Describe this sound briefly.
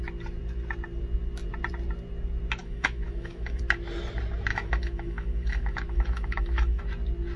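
Irregular light clicks and scrapes of a small precision screwdriver working at screws on a Ring video doorbell's circuit board and plastic housing, with a few sharper clicks. A steady low hum runs underneath.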